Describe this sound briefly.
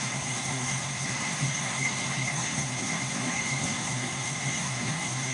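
Kenwood stand mixer running at a steady speed with an even whine, its whisk beating egg whites while 121 °C sugar syrup is streamed in for Italian meringue.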